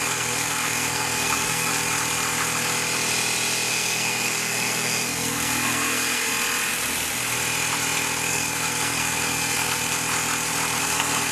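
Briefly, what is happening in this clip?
Tormach 1100M CNC mill milling an aluminium block with an end mill.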